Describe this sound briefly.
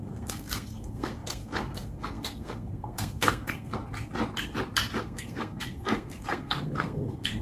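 Close-miked chewing and mouth sounds of a person eating fish curry with rice.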